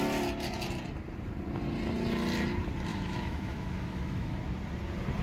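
Engine and exhaust rumble of a late-model Ford Mustang driving alongside in traffic, heard from inside another car with road noise. The rumble eases a little about half a second in, then builds again.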